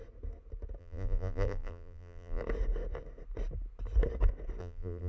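Wind rumbling on the microphone while edges scrape irregularly over hard-packed snow on a groomed slope, with the sharpest scrapes a little past four seconds in.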